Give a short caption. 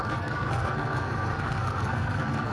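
Dirt late model's V8 engine running loud and steady at low throttle, heard from inside the car.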